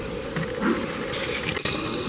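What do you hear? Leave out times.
Soft, brief taps and scuffs of a spotted cat pawing and batting a small food item on a hardwood floor, about three of them.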